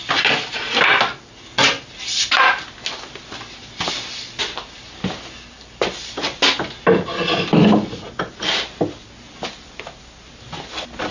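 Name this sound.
axe handles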